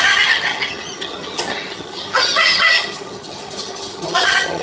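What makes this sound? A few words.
voice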